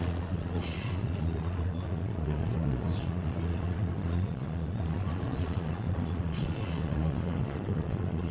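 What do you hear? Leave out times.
Passenger train running on the track.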